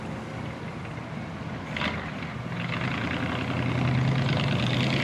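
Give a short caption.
Engines of several classic custom cars and hot rods passing in turn on a street, one after another, each running with a deep rumble and picking up revs with a rising pitch as it pulls away. The sound changes abruptly a few times where one car gives way to the next.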